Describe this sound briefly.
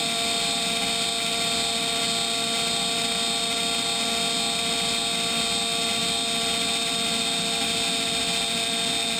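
Turbocharger-based homemade gas turbine with a nylon reduction gear running steadily at speed: a high whine of several steady tones over a dense rushing noise.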